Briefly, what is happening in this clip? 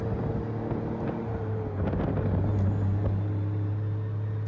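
Freightliner FLD120 Classic truck's diesel engine pulling steadily at a constant pitch as the truck drives, heard close to its exhaust stack.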